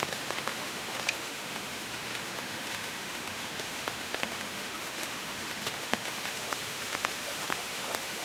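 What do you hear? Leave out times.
Steady, moderate rain, not very heavy, with many sharp drop ticks scattered through it.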